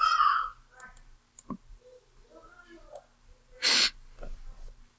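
A person's breath sounds close to the microphone: a faint short voiced sound near the start and one brief breathy exhale or sigh about four seconds in, over near silence.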